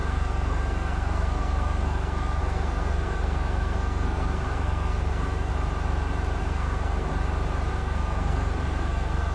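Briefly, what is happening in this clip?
A steady low mechanical hum with faint steady whining tones above it, unchanging throughout.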